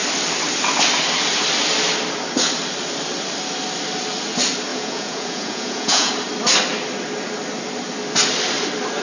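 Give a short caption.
EPS foam cup moulding machine running.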